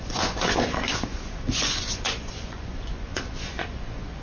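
Tarot cards being handled on a tabletop: a few soft taps and clicks as cards are touched and set down, with a brief sliding swish of card on card about two seconds in.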